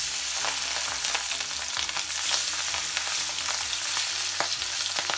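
Tengra catfish frying in hot mustard oil in a wok: a loud sizzle that starts suddenly as the fish go into the oil, with crackling and spitting throughout.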